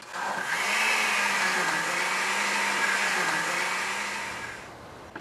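Countertop blender running steadily with its motor hum, then winding down near the end.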